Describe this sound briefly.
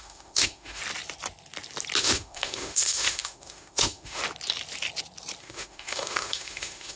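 Slime being pressed and squeezed by hand.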